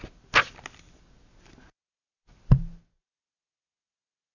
Book Pack
The sounds of a large leatherbound book.
Actions:
1. Picking up
2. Flipping page one by one
3. Flipping through multiple pages
4. Closing the book
book, closing, page, pick, turn